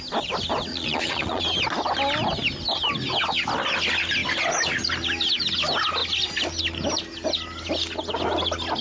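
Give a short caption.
Free-range hens and chicks clucking and peeping. Dense, rapid, high-pitched chick peeps run over the hens' lower clucks.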